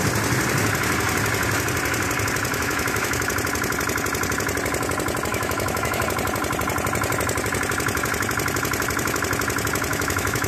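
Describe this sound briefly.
An engine running steadily with a fast, even beat.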